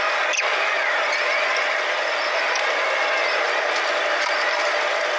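Office room tone: a steady hum and hiss with faint wavering sounds underneath, broken by a few sharp clicks. There is one click about half a second in, the loudest a little past the middle, and two more close together near the end.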